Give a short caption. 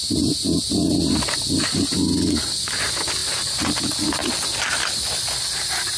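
Steady high-pitched chorus of insects in the woods, with scattered crinkles of aluminium foil and clicks of a knife as the foil-wrapped cabbage is opened and cut.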